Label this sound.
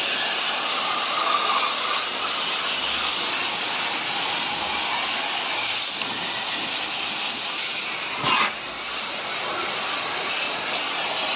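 pressure washer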